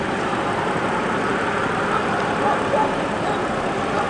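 Steady noise of vehicles idling at the roadside, with a few faint brief sounds over it.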